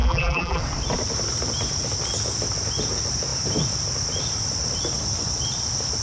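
Woodland insects, crickets or similar, giving a steady high-pitched drone. Over it a short chirp repeats about twice a second.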